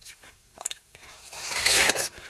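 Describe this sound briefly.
Close-miked biting into and chewing a juicy wedge of fresh watermelon: crisp, wet crunches and chewing clicks.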